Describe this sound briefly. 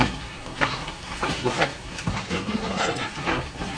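Cloth duffel bag being handled and packed: irregular rustling, scraping and soft knocks, beginning with a single sharp click.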